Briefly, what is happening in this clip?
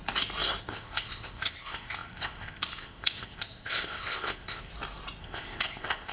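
Close-miked chewing of cooked octopus tentacle.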